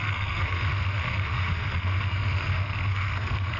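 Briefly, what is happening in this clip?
Wind rushing over the microphone and a street luge's wheels rolling on asphalt at speed.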